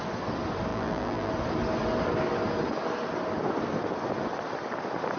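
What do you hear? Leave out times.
Car driving on city streets: a steady haze of tyre and traffic noise.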